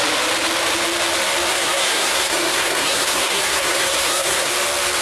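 Outlaw 4x4 pulling truck's engine at full throttle, loud, hauling a weight-transfer sled down the dirt track. Its pitch climbs a little about half a second in, then holds steady at high revs.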